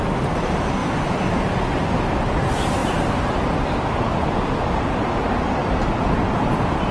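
Steady hum of city road traffic, an even rumble with no single vehicle standing out.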